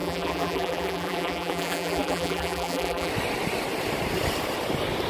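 Steady wash of small sea waves lapping over a shallow rocky shore.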